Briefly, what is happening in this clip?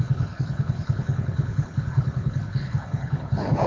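A motorcycle engine running at a distance, a steady fast low pulsing.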